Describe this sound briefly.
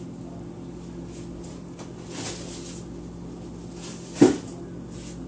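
Kitchen clatter from someone moving about out of view.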